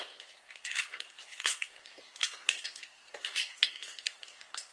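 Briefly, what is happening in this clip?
Crinkling of a twist-wrapped sweet's wrapper being twisted and pulled open by hand: a few isolated crackles.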